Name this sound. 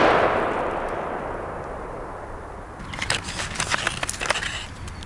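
firecracker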